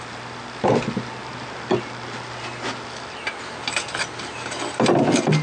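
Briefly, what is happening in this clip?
Greensand mould being broken out of a wooden flask: the packed sand scrapes, crumbles and pours away in several long rushes, broken by many knocks of wood against wood.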